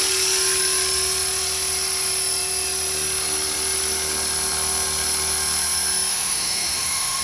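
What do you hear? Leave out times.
Radio-controlled model helicopter in flight: a steady high motor whine over the hum of the rotor blades. The pitch sweeps up and down a couple of times as it manoeuvres.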